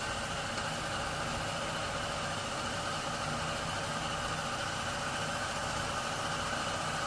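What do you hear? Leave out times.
Steady, unbroken mechanical hum of a running machine.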